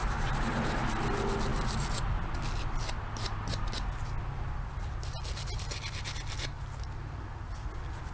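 Bronze brush scrubbing an oil-soaked steel part from a .22 rimfire rifle's blowback action, in quick bristly strokes that come in bursts with short pauses.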